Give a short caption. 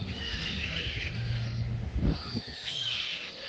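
A flock of gulls calling over one another, many short overlapping cries.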